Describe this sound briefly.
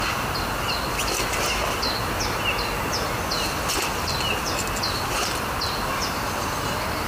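Small birds chirping and singing in woodland over a steady low background rumble, with scattered sharp clicks.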